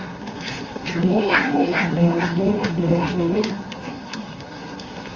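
Domestic tabby cat making a run of short, wavering low calls while eating cake, about three a second for a couple of seconds, then stopping.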